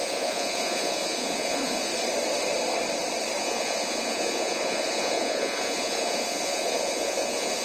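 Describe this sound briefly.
Rocket thruster combustor firing in a vertical captive hot-fire test, a steady rushing roar played back through loudspeakers.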